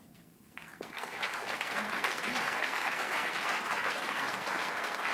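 Audience applauding, starting about a second in and quickly swelling to steady clapping.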